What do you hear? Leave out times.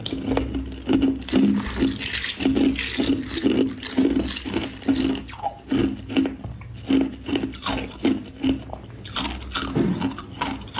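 Hard ice cubes being crunched and chewed close to the microphone: dense runs of cracks and crackles in clusters, with short pauses between bites.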